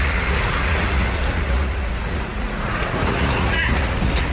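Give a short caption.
A horse's hooves on arena sand.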